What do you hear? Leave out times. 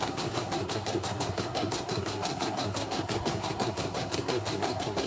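CNY portable computerized embroidery machine stitching steadily at an even, rapid rate, needle and hoop drive clicking in a constant rhythm as it runs a test design after servicing.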